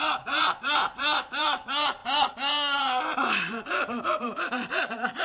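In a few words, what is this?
laughter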